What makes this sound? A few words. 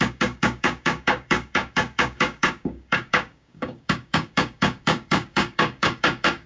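hammer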